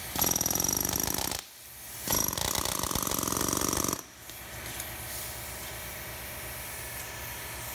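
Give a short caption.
Pneumatic air hammer with a chisel bit chattering against a pipe form set in a concrete floor, splitting the pipe.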